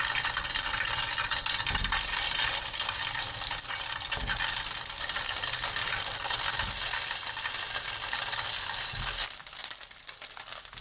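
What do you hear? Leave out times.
Pork-and-tofu patties (yukwonjeon) pan-frying in oil.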